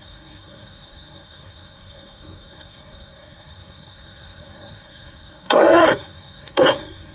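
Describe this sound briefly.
Steady high-pitched insect chorus, with a few short sudden knocks rising above it.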